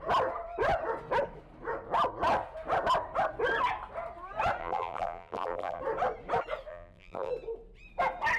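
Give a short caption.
Many dogs barking and yipping over one another, loud and almost nonstop.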